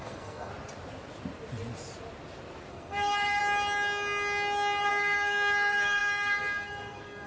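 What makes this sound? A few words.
tone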